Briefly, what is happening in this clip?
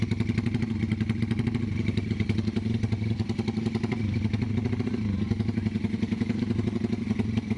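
Modified drag-race motorcycle engine running close by with a steady, fast firing beat.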